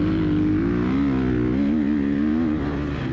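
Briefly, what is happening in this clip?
2022 Gas Gas EX250F four-stroke single-cylinder dirt bike engine running hard under way, heard from on the bike, its pitch rising and falling again and again with throttle and gear changes.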